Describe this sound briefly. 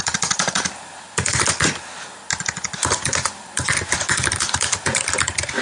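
Typing on a computer keyboard: quick runs of key clicks broken by short pauses, fairly quiet.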